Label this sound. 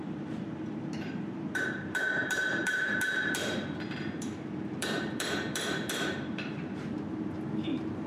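hammer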